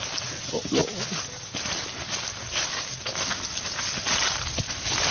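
Long-tailed macaques scampering and scuffling over dry fallen leaves: irregular rustling and crunching of the leaf litter, with a brief monkey call about half a second in. The sound cuts off abruptly just before the end.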